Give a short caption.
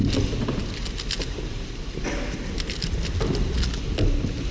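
Irregular light clicks and taps over the low steady hum of a large hall.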